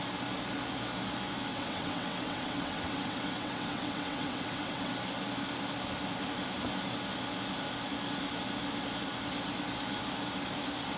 a computer rack with a few computers, servers and routers operating in it. hypnotic ring of a grinding fan bearings, air flow fizz and flickering shower of data bleeps.
Poznan, Poland, 4 July 2014, 12:25